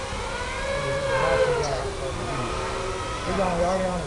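Racing mini quadcopter motors and propellers whining, their pitch rising and falling with throttle changes.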